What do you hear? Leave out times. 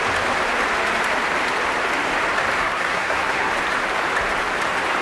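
Concert hall audience applauding.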